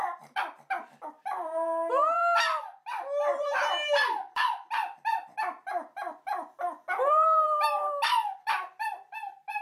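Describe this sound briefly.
A pet dog 'singing'.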